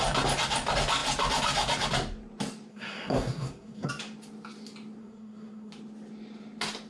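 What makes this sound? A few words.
hacksaw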